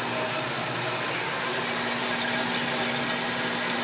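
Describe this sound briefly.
Fill valve of a 1958 Standard compact toilet tank running steadily as water hisses into the tank, with a faint low hum: the tank refilling after a flush.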